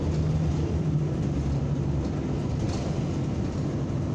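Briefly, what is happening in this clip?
NABI 45C-LFW transit bus under way, heard from inside the cabin: a steady rumble of engine and road noise.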